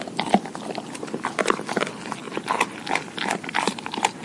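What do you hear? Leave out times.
A Doberman chewing a raw pig ear, her teeth crunching and clicking through the cartilage in many quick, irregular bites.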